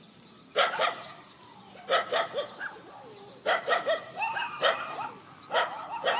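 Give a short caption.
A dog barking over and over, in quick runs of barks with short breaks between them.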